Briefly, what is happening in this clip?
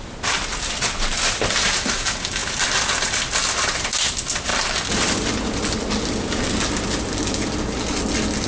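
Paper coffee filter crinkling and rustling as it is pulled apart and fitted into a drip coffee maker's filter basket.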